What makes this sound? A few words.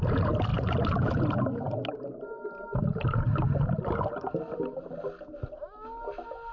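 air bubbles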